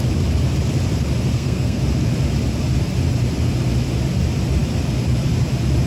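Steady low rumble of a wood-fired maple syrup evaporator running: the firebox with its blower fan and the boiling pans.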